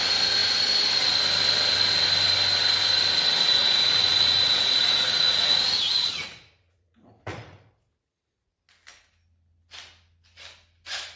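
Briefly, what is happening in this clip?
Cordless drill with a hole saw cutting into a block of wood.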